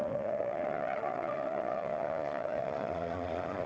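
Racing trucks' diesel engines running hard as the pack goes through a corner, a loud steady engine note that wavers slightly in pitch.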